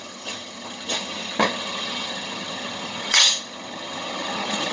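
Film clapperboard snapping shut: one sharp crack about three seconds in, after a few lighter clicks, over a faint steady hum.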